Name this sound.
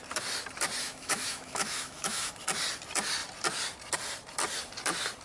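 spray bottle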